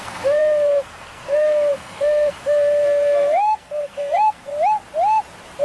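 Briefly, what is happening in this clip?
Punai walik jawa, a green pigeon, calling in loud pure whistles. Each phrase mixes short notes that swoop up and fall back with longer notes held level.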